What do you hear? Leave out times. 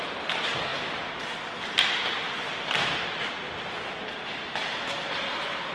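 Game sounds in a sports hall: a steady background noise broken by repeated knocks and thuds.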